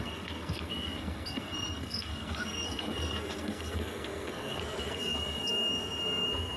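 A model railway train running on the layout: the steady high whine of its small electric motor under a low hum, with scattered light clicks as the wheels run over the track.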